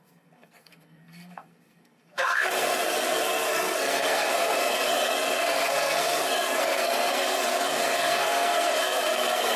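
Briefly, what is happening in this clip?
Woodworking machine with a horizontally mounted chuck and a 3/8-inch drill bit boring into a pine strip.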